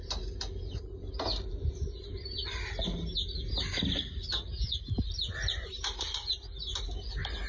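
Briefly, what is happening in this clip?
Green pet parrot chattering with many short, rapid chirps and squawks, with scattered sharp taps between the calls.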